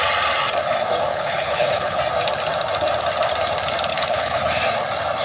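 Small electric motors and plastic gearboxes of radio-controlled toy construction machines whirring steadily as they move, with a fast fine ticking from the gears.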